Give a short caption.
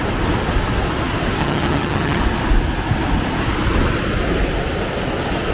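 The flood-swollen Schuylkill River rushing and churning, with a steady rush of water and wind buffeting the microphone.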